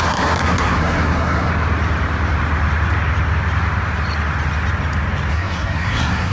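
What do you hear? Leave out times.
Road traffic.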